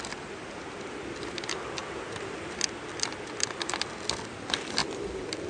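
Footsteps crunching on a thin layer of snow, irregular crunches that come more often from about halfway through, over a faint steady hum.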